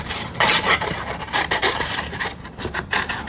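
Scissors cutting through thin paper-plate card, a run of irregular rasping snips.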